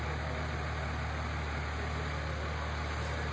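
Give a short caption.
Dodge Ram pickup engine idling steadily with an even low hum.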